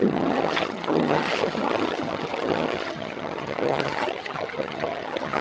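Shallow rocky river water splashing and rushing as a person and a husky wade through it, with many small irregular splashes over the steady water noise.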